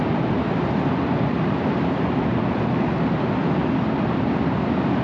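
Swift, high river water rushing past the bank in a steady, unbroken roar.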